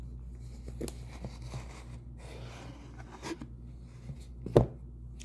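Cardboard packaging being handled: a white card outer sleeve rubbing and sliding off an earphone box, with scattered light taps and one sharp knock near the end.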